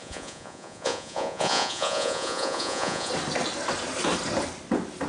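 Water running from a kitchen tap, with several sharp knocks and clatters, the loudest about one and a half seconds in.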